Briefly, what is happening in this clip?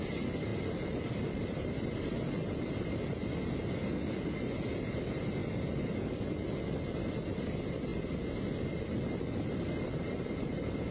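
Large Antonov cargo jet taking off, heard from under the fuselage: a steady rush of jet-engine and airflow noise with a thin high whine, slowly growing louder as the aircraft rolls and lifts off.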